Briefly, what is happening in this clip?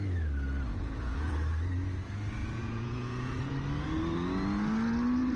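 2001 Suzuki Bandit 600's inline-four engine under way, accelerating through the gears.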